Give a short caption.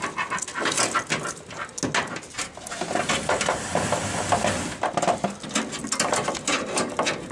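Hands and a screwdriver working a hard drive into a computer case's metal drive bay and fastening it with screws: an irregular run of small clicks, taps and scrapes.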